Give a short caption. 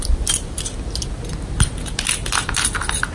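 Small glass nail polish bottles being handled between the fingers: a run of light clicks and taps.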